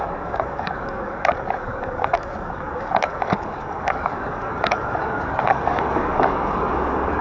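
Bicycle rolling along a brick-paved path: steady tyre and air noise with irregular sharp clicks and rattles from the bike. A low rumble comes in near the end.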